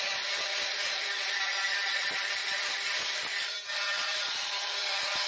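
Oscillating multi-tool with a diamond grout blade running steadily, its motor whine over a gritty rasp as the blade grinds old grout out of the joints between floor tiles, with a brief dip about three and a half seconds in.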